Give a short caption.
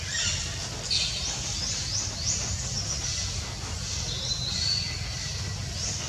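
Forest ambience: birds giving short, high, rising chirps again and again, over a steady low hum.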